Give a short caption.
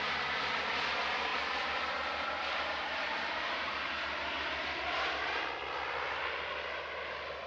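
Amphibious firefighting water-bomber flying low overhead and away.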